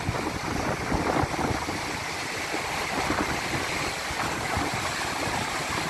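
Mud-laden floodwater of the Marpha Khola rushing over a stony bed: a loud, steady rushing with a low rumble, the flow thick with mud and silt.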